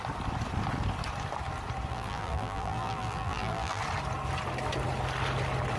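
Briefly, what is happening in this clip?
Chevrolet Silverado pickup driving on a wet dirt and gravel trail: tyres crackling and splashing over the wet ground, with the truck's engine humming underneath and wind buffeting a microphone held outside the window.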